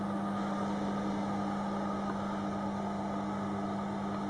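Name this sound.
hum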